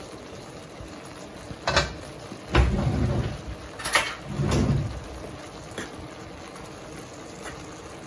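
A wooden spatula knocking and scraping in a frying pan of cooked onions and carrots, with a few sharp clicks and low thuds in the first half, then a faint steady hiss from the pan.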